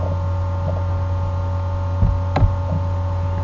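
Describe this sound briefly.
Steady low electrical hum with faint steady higher tones, in a pause between words.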